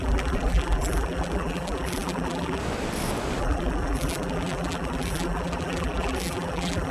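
Steady outdoor background hiss, with a few low thumps about half a second in and again near the end, and a faint high pulse repeating about once a second.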